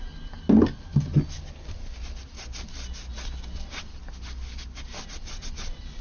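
A loud knock about half a second in, followed by two lighter knocks. Then a cloth rubbing in quick, repeated wiping strokes.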